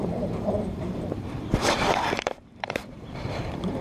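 A short run of sharp clicks and knocks about two seconds in, over a faint steady background noise.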